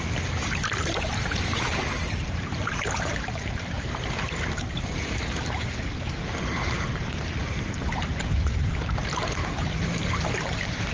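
Water lapping and splashing at the shore, with irregular small splashes and a steady low wind rumble on the microphone.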